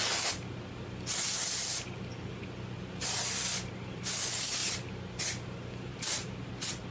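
Hair texture spray hissed onto the hair in repeated bursts: four longer sprays of about half a second to a second each, then four quick short puffs, the last one sharpest.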